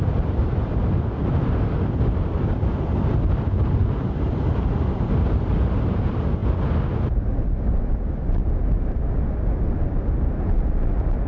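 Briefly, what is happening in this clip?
Wind buffeting the microphone of a moving car, a steady deep rumble mixed with road noise.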